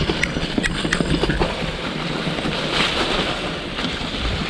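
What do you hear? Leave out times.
Mountain bike tyres rolling over dry fallen leaves on a dirt trail: a steady rustling rush mixed with wind on the microphone.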